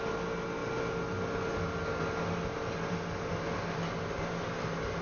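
Steady hum and hiss of dry cleaning pressing machinery running, with a steady mid-pitched tone that fades out about four seconds in.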